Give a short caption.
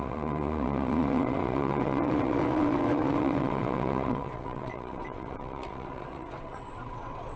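Acco refuse truck's engine and hydraulics working the bin lifter and packer.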